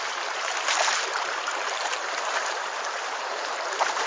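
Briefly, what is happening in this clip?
Shallow stream rushing over stones, a steady water noise that changes level abruptly several times where clips are joined.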